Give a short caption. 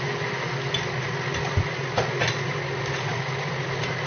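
Metal spoon stirring raw chicken pieces into a thick spice masala in a stainless steel pot, with a handful of light clinks and scrapes against the pot.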